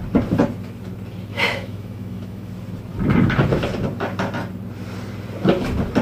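Rolling office chair creaking and knocking several times as a person sits down onto it and rises back off it, the longest stretch of rustling and creaking around the middle as she sits. A steady low hum runs underneath.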